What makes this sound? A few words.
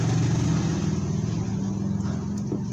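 motor vehicle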